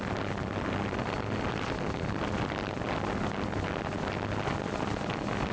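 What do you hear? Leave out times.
DJI quadcopter drone's propellers buzzing steadily with a low hum, heard through the drone's own camera microphone, with wind buffeting the microphone.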